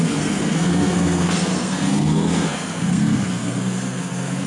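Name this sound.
car engine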